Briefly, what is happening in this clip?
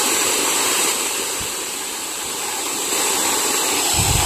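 Electric drill running steadily with a high motor whine while spinning a foam-rubber fishing float against sandpaper, sanding it to shape.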